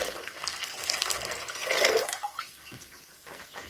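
Water pouring and splashing into a plastic bucket: soak water being drained out of a new oak barrel after soaking. The splashing is strongest for the first two seconds, then dies down.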